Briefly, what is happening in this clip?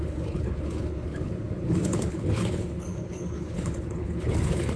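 Inside a London bus on the move: a steady low drone and hum from the drivetrain and road, shifting in pitch now and then as the bus speeds up and slows, with a few short knocks and rattles from the body and fittings.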